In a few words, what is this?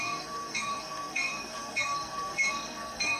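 locomotive bell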